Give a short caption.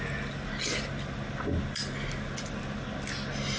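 Close-up eating sounds.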